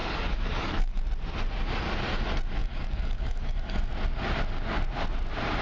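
Steady rumble of a vehicle driving along, with engine and tyre noise heard from inside the cab.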